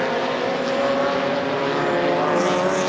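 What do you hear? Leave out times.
Several GT300/ST300 class race car engines at high revs, their notes climbing as the cars accelerate and dropping at gear shifts and under braking, overlapping as the pack passes.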